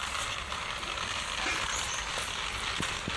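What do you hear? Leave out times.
Remote-control toy JCB loader being driven over gritty ground: a steady crackling rasp from its small motor, plastic gears and wheels.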